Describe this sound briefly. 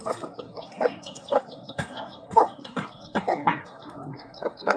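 Chickens clucking: a mother hen's short repeated clucks.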